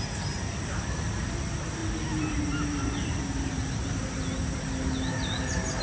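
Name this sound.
rooster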